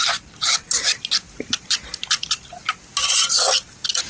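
Metal spoon stirring and scraping thick batter in a metal bowl: a run of short, irregular scraping strokes, with one longer stroke a little after three seconds in.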